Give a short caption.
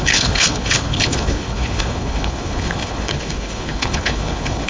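Eurasian beaver gnawing a tree trunk with its incisors.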